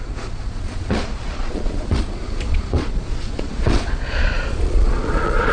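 A series of sharp clicks or knocks, about one a second, five in all, over a low steady hum. A faint drawn-out breath or moan rises near the end.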